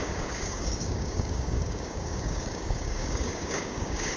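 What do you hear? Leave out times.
Wind buffeting the microphone over washing surf, with a few brief knocks.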